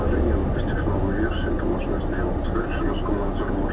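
Steady low drone of a car's engine and road noise heard inside the cabin, with a car-radio voice talking indistinctly over it.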